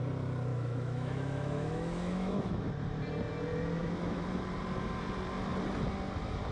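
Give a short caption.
Yamaha R3 motorcycle's parallel-twin engine pulling under acceleration.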